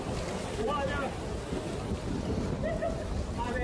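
Wind buffeting the microphone in a constant low rumble, with short voices calling out now and then.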